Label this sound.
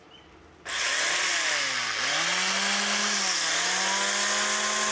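electric planer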